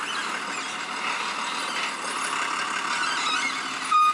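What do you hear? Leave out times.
Heavy goods truck running on a rough dirt road.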